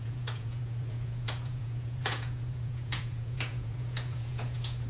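A few light, irregularly spaced ticks and taps from tilting a wet, paint-covered canvas by hand, over a steady low hum.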